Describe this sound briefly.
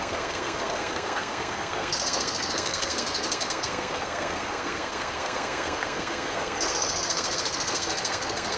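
Cililin (crested jay) calls.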